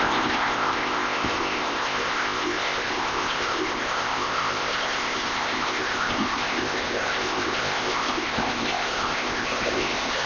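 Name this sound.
running water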